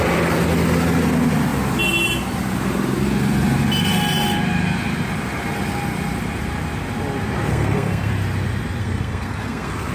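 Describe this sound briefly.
Road traffic passing: engines of cars, motorcycles and auto-rickshaws swelling and fading as vehicles go by.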